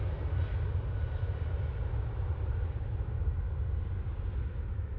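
Boeing 777 jet engines on departure: a loud, steady deep rumble with a broad hiss whose top end slowly dulls as the airliner moves away.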